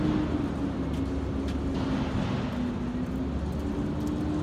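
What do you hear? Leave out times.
Street traffic noise dominated by a steady engine hum whose pitch drifts slowly up and down, over a general street hiss.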